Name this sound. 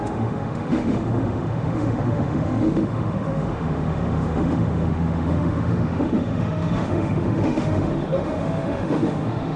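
train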